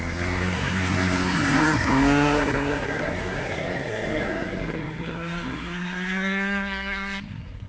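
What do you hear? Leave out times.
Motorcycle engines racing on ice.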